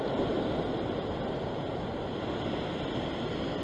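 Ocean surf washing over a rock ledge, a steady rushing of water with no distinct breaks.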